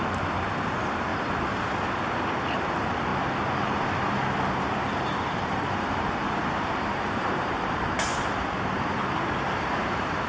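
Diesel engines of a Komatsu PC200 excavator and six-wheel dump trucks running steadily, with a short hiss about eight seconds in. The sound cuts off abruptly near the end.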